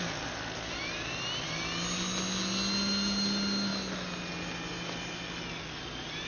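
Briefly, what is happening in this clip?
Radio-controlled model biplane's engine running at high revs during takeoff and low flying.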